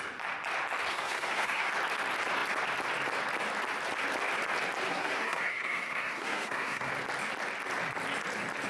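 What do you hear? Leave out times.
Audience applauding.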